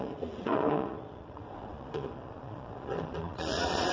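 Two wooden knocks as the particleboard bed panels are handled, then a cordless drill-driver starts driving a screw into the panel about three and a half seconds in and keeps running.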